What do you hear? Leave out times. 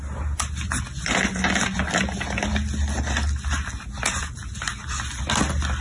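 Ballpoint pen scratching on lined paper, and paper sheets rustling and crinkling as they are handled, with a few sharp taps.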